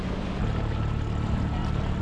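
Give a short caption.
A boat engine running steadily, with wind on the microphone and rushing water.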